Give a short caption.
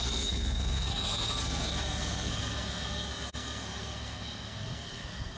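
Freightliner Class 66 diesel locomotive, with its EMD two-stroke V12 engine, passing close by.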